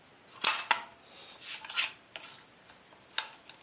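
Metal parts of a Fadal CNC mill's drawbar cylinder assembly clinking and knocking as they are fitted together by hand: two sharp clinks within the first second, a light scrape at about two seconds, and a single sharp tick later on.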